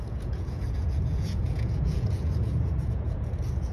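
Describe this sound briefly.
Scratchy rubbing strokes of a drawing or art tool on paper, coming in short irregular bursts over a steady low rumble.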